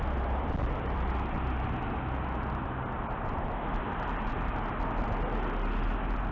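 Steady road traffic: cars and SUVs driving past close by on a multi-lane street, loud and continuous with a heavy low rumble, heard through the Polaroid Wave camera's built-in microphone.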